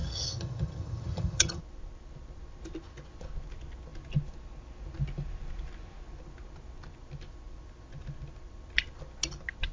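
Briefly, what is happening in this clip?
Computer keyboard typing: scattered, irregular keystrokes with pauses between them, over a low steady background hum.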